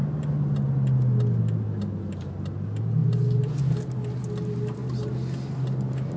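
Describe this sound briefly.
Car engine heard from inside the cabin while driving.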